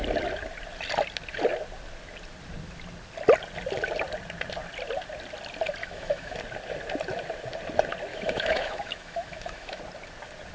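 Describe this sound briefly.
Muffled underwater sound heard through a waterproof camera housing: water gurgling and sloshing.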